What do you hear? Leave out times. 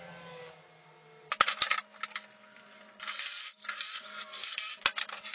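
A quick run of workshop sounds from a wooden workbench build.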